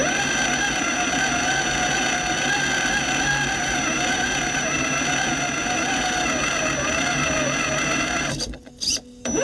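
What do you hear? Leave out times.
Electric motor and gearbox of an Axial SCX10 Honcho 1/10 scale rock crawler whining as it drives, heard from a camera inside its cab.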